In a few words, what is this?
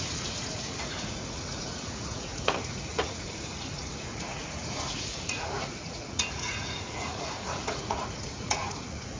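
frying pan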